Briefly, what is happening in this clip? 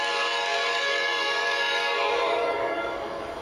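SEPTA electric locomotive's multi-tone air horn sounding three blasts as the train approaches.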